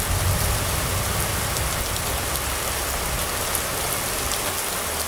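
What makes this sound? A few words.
rain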